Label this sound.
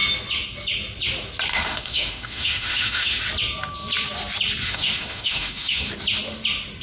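chirping animal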